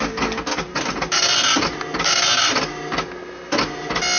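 Panasonic KX-P1080i 9-pin dot matrix printer printing: three loud buzzing passes of the print head, each about half a second long, with lighter clicking and clatter between them.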